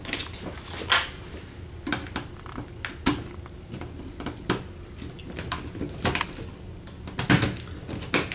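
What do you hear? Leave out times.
Irregular clicks, taps and knocks of hands handling a wall-mounted refrigeration temperature controller and its metal bracket and wiring while removing it, over a steady low hum.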